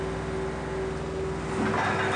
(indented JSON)
{
  "title": "Antoniusschacht, Zürich, Schweiz - Tunnelbau S-Bahn",
  "date": "1987-05-11 16:06:00",
  "description": "Menzi Muck nah\n1987",
  "latitude": "47.37",
  "longitude": "8.56",
  "altitude": "430",
  "timezone": "Europe/Zurich"
}